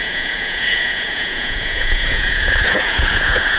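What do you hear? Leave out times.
Waterfall water pouring onto and around the camera: a steady rush with many sharp spatters of drops striking the camera.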